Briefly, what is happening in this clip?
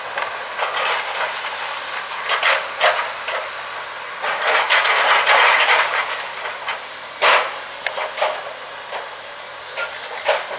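Excavator demolishing a rendered masonry house: repeated crashing and grinding of breaking walls and falling rubble.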